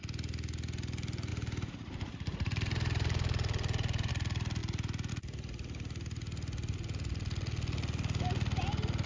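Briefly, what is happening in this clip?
Homelite Spitfire go-kart's two-stroke engine running as the kart is driven, revving up and easing off.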